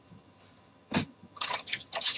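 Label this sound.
pack wrapper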